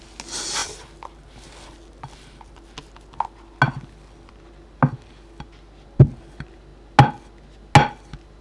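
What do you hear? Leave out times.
Rubber spatula folding thick cake batter in a glass bowl, with a soft scraping sound.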